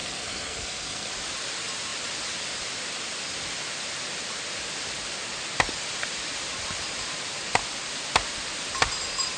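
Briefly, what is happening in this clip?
Hammer striking rock.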